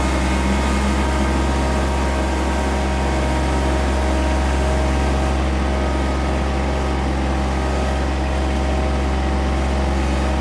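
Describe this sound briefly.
John Deere 2025R compact tractor's three-cylinder diesel engine running steadily.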